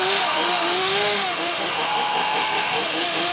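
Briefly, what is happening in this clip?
Buzzing small-engine sound revving up and down, like a chainsaw, over a steady low drone.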